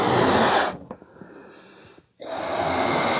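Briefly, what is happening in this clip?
A man blowing up a rubber party balloon by mouth.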